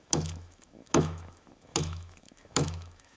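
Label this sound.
axe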